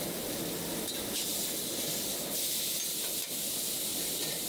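Food sizzling steadily on a hot flat-top griddle, with a few sharp clicks of a metal spatula striking the griddle as a mound of tuna salad is spread out flat.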